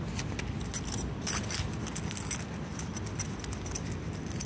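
Light jangling clicks, a cluster of quick ones from about a second in and more near the end, over a steady low rumble.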